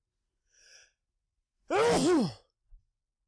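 A man sneezes once, loudly, about one and a half seconds in: a short voiced burst whose pitch rises and falls away, with a hissing blast of air.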